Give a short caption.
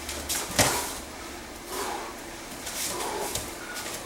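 Two grapplers wrestling on foam mats: bare feet scuffing and stamping, and hands and bodies slapping together, with short grunts and hard breathing between.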